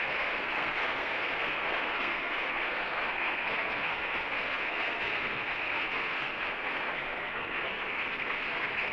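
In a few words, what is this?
audience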